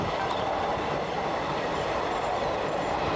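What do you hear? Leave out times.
Indian Railways automobile carrier coaches running past, a steady rumble and clatter of wheels over the rail joints.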